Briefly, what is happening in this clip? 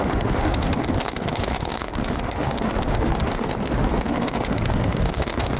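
Mountain bike rolling over a rough farm track of gravel and broken tarmac, heard from an onboard camera: a dense, steady crackling rattle of the tyres on the loose surface.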